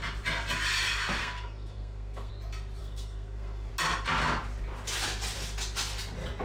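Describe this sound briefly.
Intermittent clinks, clatters and scrapes of a knife and plates as freshly baked cookies are lifted off a tray onto a plate, in several short bursts over a steady low hum.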